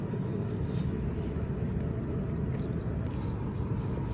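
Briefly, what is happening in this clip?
A cat crunching a dry treat.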